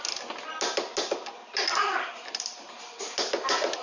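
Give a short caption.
Irregular sharp metallic clicks and clinks of hand tools working on a differential carrier as its ring gear bolts are torqued.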